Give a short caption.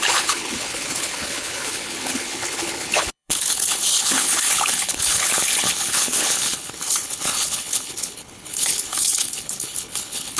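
Shallow stream water trickling over rocks, with scattered splashes, patters and scrapes from hands and feet working in the water and mud.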